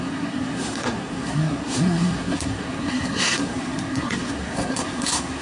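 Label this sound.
tweezers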